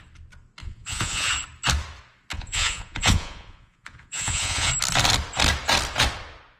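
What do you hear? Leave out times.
Cordless impact gun running bolts down into a transfer-case cover in a series of short bursts, each with a high motor whine over the rattle of the hammering.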